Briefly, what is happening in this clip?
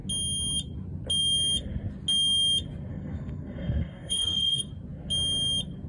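Kidde i1040 smoke alarm sounding its test alarm: two sets of three short, high beeps, the standard three-beep evacuation pattern, partly muffled by a hand cupped over the unit.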